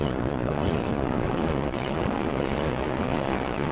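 Steady wind noise on the microphone mixed with small surf waves washing up over the sand.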